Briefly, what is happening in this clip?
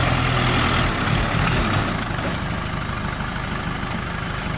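Isuzu 4BB1 four-cylinder diesel in an old 4x4 flatbed truck running at idle.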